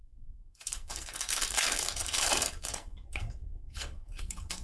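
A baseball card pack wrapper crinkling and tearing as it is ripped open, starting about half a second in, loudest around one and a half seconds in.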